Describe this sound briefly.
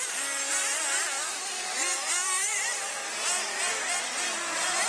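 Several radio-controlled off-road buggies racing at once, their small engines revving up and down in overlapping high-pitched whines.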